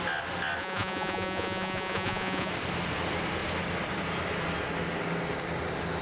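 Antique fire engines driving past at parade pace, their engines running steadily under a constant hiss of tyres on the wet road.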